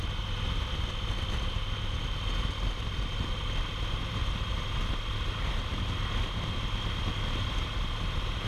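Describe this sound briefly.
2008 Yamaha Roadliner (XV1900) V-twin engine running steadily at highway cruising speed, with a continuous rush of wind and road noise over it.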